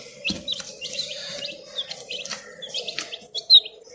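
Giriraja chicks peeping: many short, high, downward-sliding peeps, several a second, one louder peep near the end.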